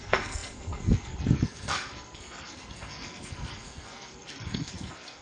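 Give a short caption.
Rustling and knocking of a handheld camera rubbing against a cotton shirt while being carried, with irregular low thumps of footsteps.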